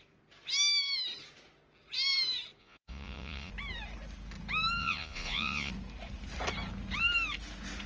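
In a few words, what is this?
kitten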